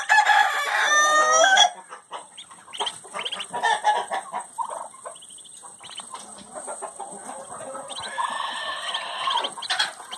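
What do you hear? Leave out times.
Muscovy duckling splashing and dabbling in a shallow water dish, with short irregular splashes and drips.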